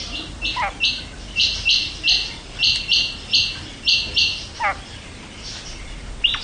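Female quail calling: a run of about a dozen short, high notes, roughly three a second, with two lower notes sliding downward mixed in and a single sharp note near the end.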